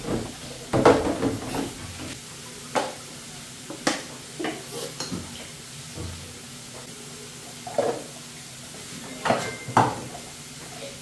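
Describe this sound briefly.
Diced onion and tomato sizzling in a frying pan.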